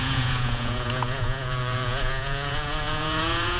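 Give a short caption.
Racing kart's two-stroke engine heard from on board, revving hard.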